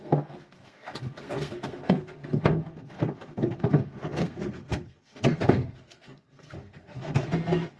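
Bathtub being lowered and shifted into its alcove: a run of irregular knocks, bumps and scrapes of the tub shell against the wall framing and floor.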